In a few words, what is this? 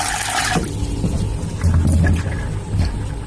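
water tap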